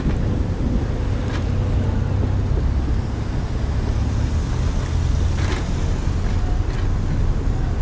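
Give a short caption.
Electric mobility scooter driving on asphalt: a steady low rumble of its motor and tyres, with a few faint clicks.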